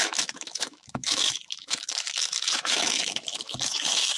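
Foil trading card pack wrappers crinkling and rustling in irregular bursts as they are handled.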